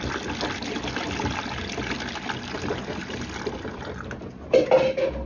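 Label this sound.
washing machine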